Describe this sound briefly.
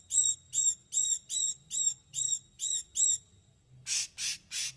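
Caged cucak cungkok, a leafbird, singing in a rough, dense string of harsh chattering calls and whistled notes.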